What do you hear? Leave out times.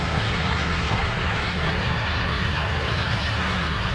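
New Holland CR twin-rotor combine harvesting corn, running steadily: a deep, even engine hum under a constant rushing noise from the machine at work.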